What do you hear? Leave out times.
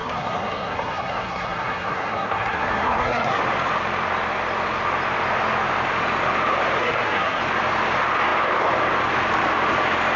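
Dash 8 turboprop airliner on landing approach.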